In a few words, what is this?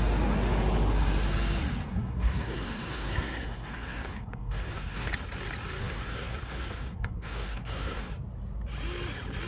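RC excavator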